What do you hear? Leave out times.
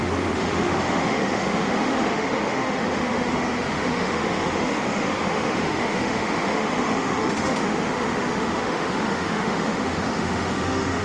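Tata Hitachi EX200LC excavator's diesel engine running steadily, with a low hum and an even mechanical noise.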